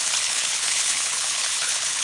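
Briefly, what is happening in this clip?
Marinated beef slices frying in hot oil in a nonstick pan: a steady sizzle with fine crackling.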